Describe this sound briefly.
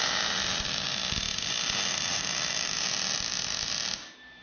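MIG welder arc crackling steadily as a bead is laid on the truck's steel frame.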